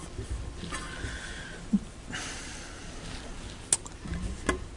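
Hands handling a turntable: a few light clicks and taps and a short rubbing rustle as the rubber mat is set down onto the aluminium platter.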